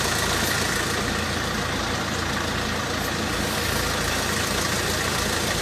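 Road vehicle engine idling steadily: an even low hum.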